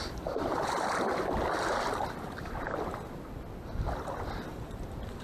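Splashing and sloshing of shallow marsh water with rustling reeds, as someone moves through the water and reed bed. It is busiest in the first couple of seconds, then quieter, with a short flurry about four seconds in.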